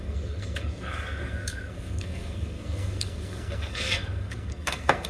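Tableware clinking and knocking on a wooden table, a few light clicks with one sharp clink near the end, over a steady low hum.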